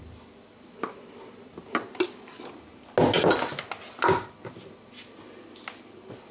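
A stick blender and kitchen utensils being handled and set down on a worktop: a few light knocks, then a loud clatter a little over three seconds in and another sharp knock about a second later.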